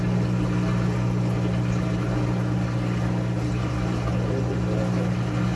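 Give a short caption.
Top-loading agitator washing machine running with a steady, even hum.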